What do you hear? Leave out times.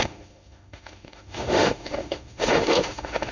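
Fabric tackle hip pack being handled and its pockets opened.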